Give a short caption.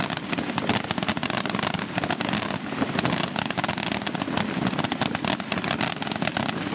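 Aerial fireworks shells bursting in rapid, overlapping succession: a continuous barrage of bangs with no let-up.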